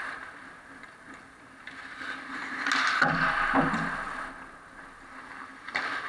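Ice hockey skates scraping and carving on the ice in several swells, with two sharp clacks of sticks and puck about halfway through, the second with a low thud, as players crowd the net.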